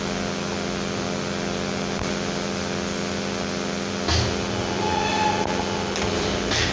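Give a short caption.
Steady electrical mains hum.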